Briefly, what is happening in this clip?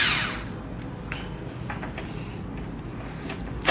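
Panasonic cordless screwdriver with a Phillips bit running to back out screws.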